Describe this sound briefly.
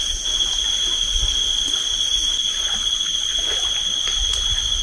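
Insects trilling in a steady high-pitched drone on two pitches at once, with a low rumble of wind on the microphone that swells and fades.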